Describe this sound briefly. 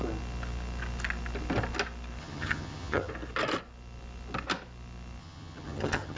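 Cassette tape deck being handled as a tape is loaded: a series of sharp mechanical clicks and clunks, some in quick pairs, over a steady electrical hum.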